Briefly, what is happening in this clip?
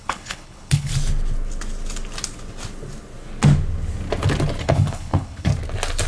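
Trading cards and their packaging being handled: scattered taps and rustles.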